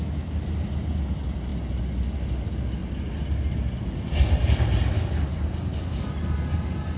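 Steady low rumble of wind buffeting the phone's microphone, with a brief louder burst about four seconds in.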